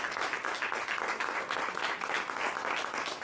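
Applause: several people clapping steadily.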